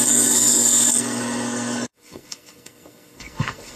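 Milling machine running an end mill through a hardened plastic finger pipe: a steady cutting and motor noise with a high whine that drops out about a second in. About two seconds in the sound cuts off abruptly, leaving near silence with a few faint clicks.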